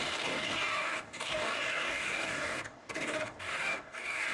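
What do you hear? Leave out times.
Wood lathe spinning a blank while a hand-held turning tool cuts into it: the scraping, rasping sound of the tool shaving the wood.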